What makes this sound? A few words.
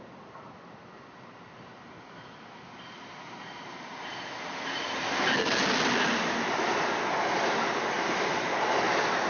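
train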